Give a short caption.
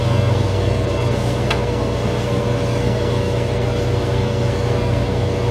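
Fishing boat's engine running slowly while the boat is maneuvered in to park, with a steady hum.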